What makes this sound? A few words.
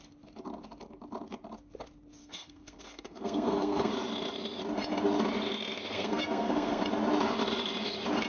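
drill press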